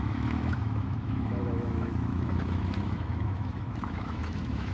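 A steady low motor drone, with light splashing as a fishing net is dragged by hand through shallow, muddy pond water.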